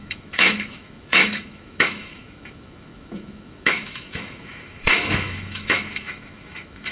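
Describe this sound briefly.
Pistol gunshots on an outdoor range: about eight sharp reports at uneven intervals, each with a short echoing tail.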